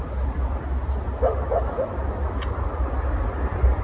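A dog barks three times in quick succession about a second in, over a steady low rumble. A short high chirp is heard right at the start.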